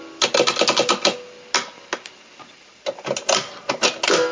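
Contex 10 mechanical calculator being operated: its main plunger lever and mechanism clatter in two quick runs of clicks with a short metallic ring, about half a second in and again near the end, with single clicks between them.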